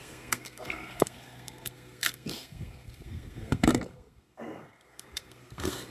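Scattered metallic clicks and knocks of hand tools being handled, as a 5/8-inch spark plug socket is fitted to a ratchet extension. The loudest knock comes about three and a half seconds in.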